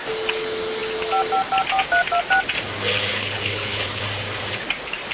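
Telephone line sounds: a dial tone, then a quick run of touch-tone keypad beeps as a number is dialed, then a low steady buzzing tone on the line for about two seconds. Near the end, a phone begins to ring.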